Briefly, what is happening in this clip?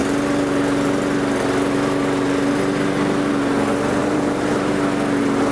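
Toro Personal Pace self-propelled lawnmower's small petrol engine running steadily.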